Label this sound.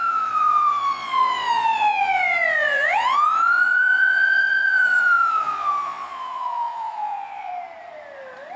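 siren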